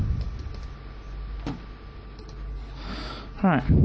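A few faint computer mouse clicks over a steady low hum.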